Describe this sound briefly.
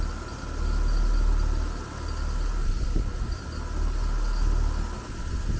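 Outdoor air-conditioner condensing unit running with a failed compressor during a pump-down test.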